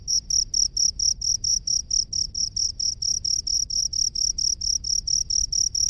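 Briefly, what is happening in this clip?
Male field cricket singing at the mouth of its burrow in dry rice-field soil.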